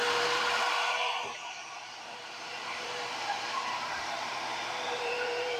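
Shop vac switched on: its motor spins up within a moment and then runs steadily, a constant motor tone over the rush of air.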